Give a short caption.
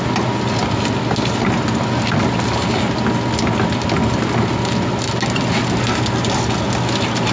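Hot oil sizzling steadily as battered pancakes fry in two frying pans, with many small sharp pops and crackles scattered through it. A steady low hum runs underneath.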